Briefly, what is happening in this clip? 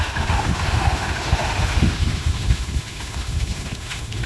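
Water trickling and streaming off a boat hull and its trailer as they are hauled up the ramp out of the water, over a low uneven rumble.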